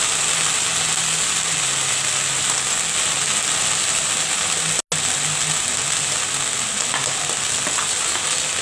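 Ginger, cumin, onion, garlic and chilli paste sizzling steadily in hot oil in a kadai, with a brief dropout about four and a half seconds in.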